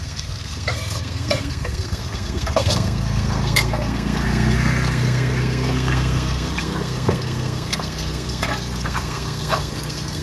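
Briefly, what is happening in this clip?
Wok cooking: a metal spatula scraping and clinking against a steel wok in scattered strokes, over a steady low hum.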